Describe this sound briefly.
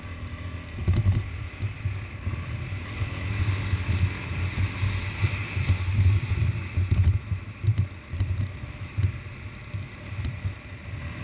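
ATV engine running under way, its note rising and falling with the throttle, with rough wind rumble on the mounted camera's microphone.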